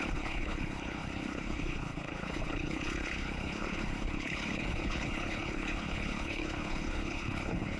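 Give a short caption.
Dirt bike engine running as the bike is ridden over a rough trail, heard from a camera mounted on the bike, with frequent knocks and rattles from the machine over bumps.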